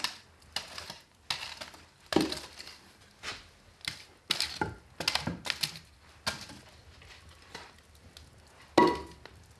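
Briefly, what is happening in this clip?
Kitchen prep sounds: a knife chopping irregularly on a wooden cutting board.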